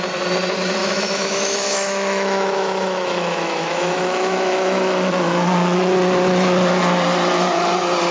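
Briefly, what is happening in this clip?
Caterpillar diesel engine of a Peterbilt semi running hard under load while pulling the sled in a truck pull.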